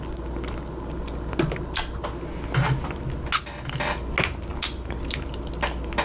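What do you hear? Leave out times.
A person chewing close to the microphone, eating egusi soup: wet lip smacks and frequent sharp mouth clicks, with a steady low hum underneath.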